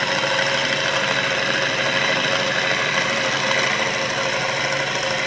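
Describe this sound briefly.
Small DC motor spinning the belts, pulleys, fan and flywheel of a 1:6 scale 426 Hemi model engine, running at a steady speed with an even whir and hum.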